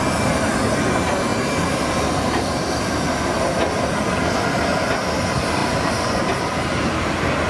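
4-8-2 steam locomotive rolling slowly past at close range: a steady hiss and rumble, with a few faint clicks of wheels on the rails.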